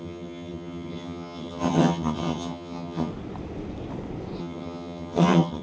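Fish and ice clattering in a plastic cooler as a hand digs through them, over a steady background hiss. One burst of clatter comes about one and a half seconds in, and a sharper, louder one comes near the end.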